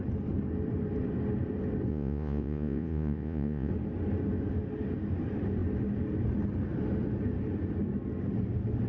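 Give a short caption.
Car driving along at steady speed, heard from inside the cabin: a steady engine hum under constant road and tyre noise.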